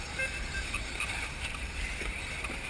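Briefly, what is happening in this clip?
Wind rumbling on the microphone over the faint, wavering whine of 1/10-scale brushless electric off-road buggies racing around the track.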